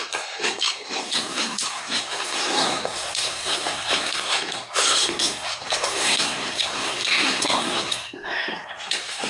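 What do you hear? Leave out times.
Close-up wet chewing and mouth sounds of eating boiled meat sausage, with irregular sharp clicks from a knife slicing the sausage on a wooden board.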